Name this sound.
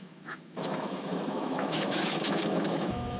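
metal work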